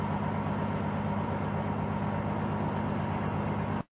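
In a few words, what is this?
truck engine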